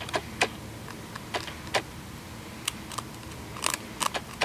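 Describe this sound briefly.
Cottontail rabbit biting and chewing a hard seed treat stick: faint, irregular crunches and crackles, a few clustered together.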